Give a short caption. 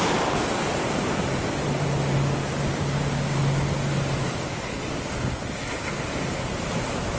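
Ocean waves breaking and surf rushing over rough water, with wind buffeting the microphone.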